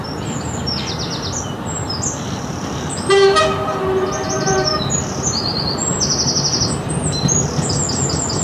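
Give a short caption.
Songbirds singing.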